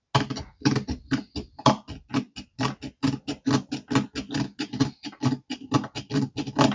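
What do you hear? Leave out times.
Small hand file rasping back and forth over the flared end of a metal rivet on a die-cast toy truck, filing the flare off so the rivet can be pushed out. A few scattered strokes.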